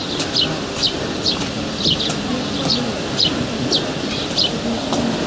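A bird giving short, high chirps, roughly two a second, faint against a quiet open-air background.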